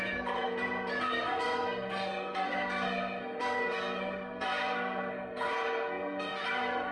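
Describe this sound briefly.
Full peal of four church bells, post-war Oberascher bells weighing about 1.3 tonnes together, tuned g', b', d'', e'' and out of tune, all ringing at once.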